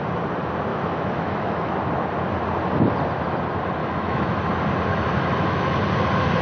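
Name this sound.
freight train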